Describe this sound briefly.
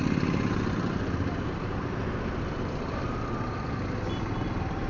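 Yamaha R15 V4's 155 cc single-cylinder engine pulling away from a standstill.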